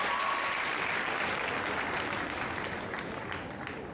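Large audience applauding and cheering, the applause dying away steadily over a few seconds.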